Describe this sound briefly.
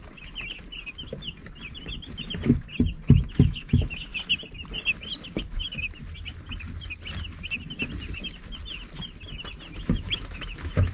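Baby chicks peeping in a steady stream of short, high chirps.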